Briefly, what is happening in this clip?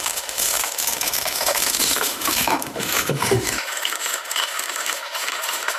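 Pliers snapping and cracking 3D-printed plastic support material off a print, many sharp clicks of plastic breaking in quick, irregular succession.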